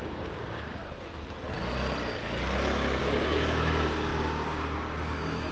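A motor vehicle's engine runs close by, growing louder about one and a half seconds in and easing off near the end, as a vehicle passing on the street would.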